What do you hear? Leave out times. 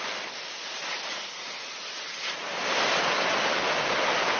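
Floodwater pouring over a dam spillway and churning at its foot.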